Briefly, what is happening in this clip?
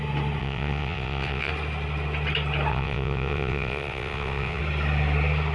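Komatsu PC200 hydraulic excavator's diesel engine running steadily, its level rising and falling with the load as the machine digs and swings.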